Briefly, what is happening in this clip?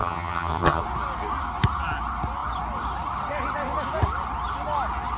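Emergency vehicle siren in yelp mode, sweeping rapidly up and down without pause. Three sharp smacks of a volleyball being hit cut through it.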